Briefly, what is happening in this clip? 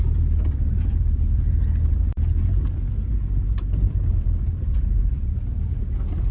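Maruti 800 car driving slowly over rough, grassy off-road ground, heard from inside the cabin as a steady low engine and road rumble.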